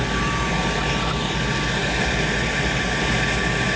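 Goodman GPG gas pack running in a heating start-up: a steady mechanical hum with a steady high-pitched whine over it.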